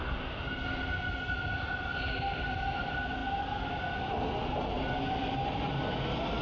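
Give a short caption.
TTC T1 subway train running along a station platform.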